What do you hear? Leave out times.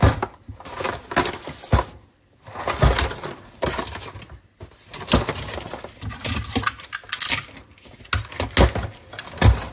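Plastic shrink-wrap on a cardboard advent calendar box being handled: separate taps and scratches on the wrapped box.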